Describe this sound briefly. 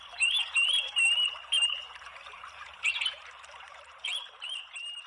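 Orange-headed thrush calling in short warbled phrases and rapid, high-pitched chattering trills, over a steady rush of running water.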